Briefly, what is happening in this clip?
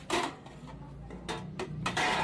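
Stainless-steel plates, bowls and utensils clattering and clanking against each other as they are hand-washed and set into a steel tray.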